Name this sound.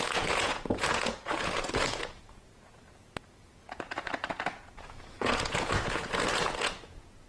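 plastic packets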